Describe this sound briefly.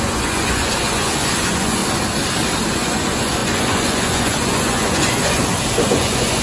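LaserWash M5 touchless car wash gantry traveling over a car, spraying high-pressure water: a steady hiss of spray over the machine's running noise.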